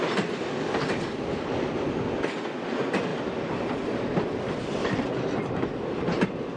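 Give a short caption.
Steel passenger coaches rolling past, wheels clicking over rail joints above a steady rumble.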